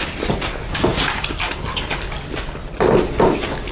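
Eating with the hands from ceramic plates: soft scattered clicks and rustles of fingers and food against the plates, with two louder clinks close together about three seconds in.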